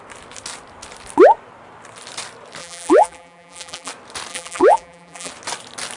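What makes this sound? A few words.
bloop sound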